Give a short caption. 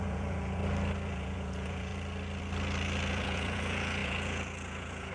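Engine of a tracked Argo amphibious ATV running steadily as it drives through deep snow.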